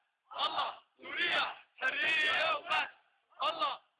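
Crowd of protesters chanting slogans in unison: loud shouted phrases of about half a second to a second each, with short pauses between them.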